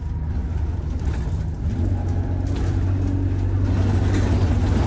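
Single-deck bus engine and drivetrain heard from inside the passenger cabin while under way, a steady low hum with light body rattles, getting louder about two seconds in as the bus pulls harder.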